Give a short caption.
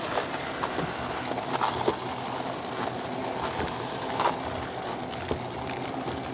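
Shark Navigator upright vacuum running on carpet, its brushroll picking up a thick layer of beads, buttons, sequins and grit. The debris crunches and clicks as it rattles up into the dust cup over a steady motor hum.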